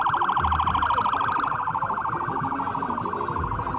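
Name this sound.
siren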